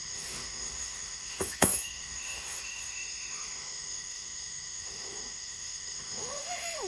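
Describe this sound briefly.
Tropical forest ambience: a steady high insect chorus.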